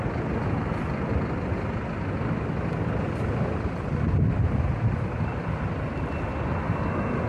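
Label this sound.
bus engine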